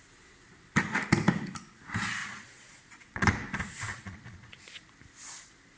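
Packaging and a case being handled and opened: several sharp knocks and clatters, the loudest about a second in and again about three and a half seconds in, with short rustles in between.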